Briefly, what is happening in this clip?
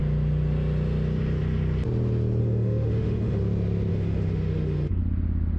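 BMW F900R motorcycle's parallel-twin engine running at a steady road speed, with wind and road noise.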